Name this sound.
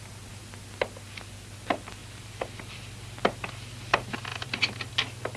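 clicks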